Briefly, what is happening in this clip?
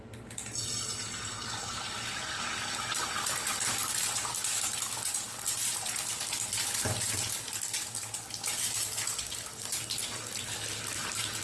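Egg frying on a hot flat griddle.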